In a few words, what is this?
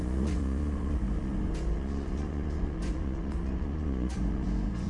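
motorcycle engine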